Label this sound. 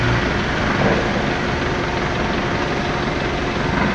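forklift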